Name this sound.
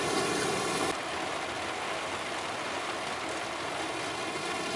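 rain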